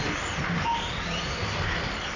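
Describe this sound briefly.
Kyosho Mini-Z electric RC cars racing on a carpet track: the motors whine, rising and falling as the cars speed up and slow down.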